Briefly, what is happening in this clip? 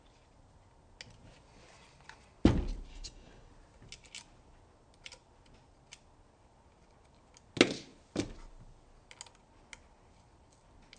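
Small clicks and taps of a paintball marker's front shroud and small screws being handled and fitted back onto the gun.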